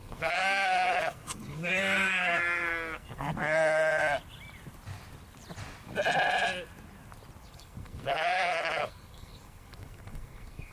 Sheep Lambs Rhos Wales 7pm April 1
Every evening on our stay at this sheep farm, the sheep and their lambs would gather by the fence near to us. It was raining heavily and there was some wind. Recorded on a H4N Pro.
field-recording, Ambiance, Countryside, ambient, spring, lambs, field